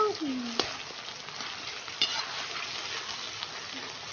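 Chopped onions, green chillies and tomatoes sizzling in hot oil in an iron karahi, with a steady hiss. A metal spatula stirs and scrapes against the pan, giving a few sharp clicks near the start and about two seconds in.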